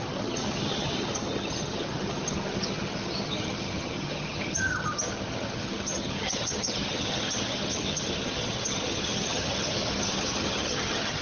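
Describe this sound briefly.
Young olive-backed sunbird calling.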